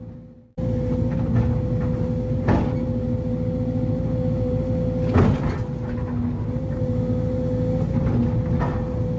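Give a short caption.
Sumitomo SH210 excavator's diesel engine running steadily under load, heard from the operator's cab, with a constant whine over the drone.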